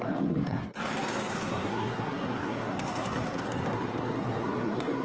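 Modern low-floor tram coming along the track: a steady rumble with two bursts of rapid, evenly spaced clicking, each about a second long, and a low hum setting in near the end. Before a sudden break about half a second in, street noise with a few sharp knocks.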